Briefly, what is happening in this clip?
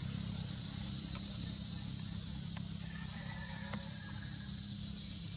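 Steady, high-pitched drone of an insect chorus, unbroken throughout, over a low steady rumble.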